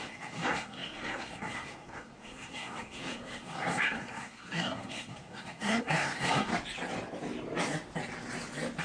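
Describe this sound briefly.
Shih Tzus barking in play, in several bursts of quick, sharp barks. A quieter stretch follows, with only an occasional single bark.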